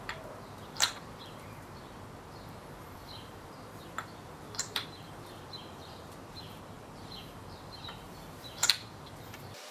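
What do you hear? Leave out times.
Wooden clacks of a maple kendama ball landing on the cups and spike.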